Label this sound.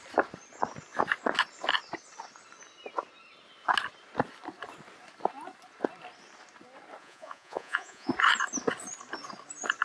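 footsteps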